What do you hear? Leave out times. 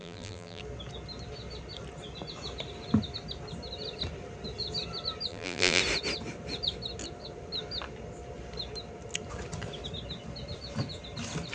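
Baby chicks peeping in rapid runs of short, high chirps.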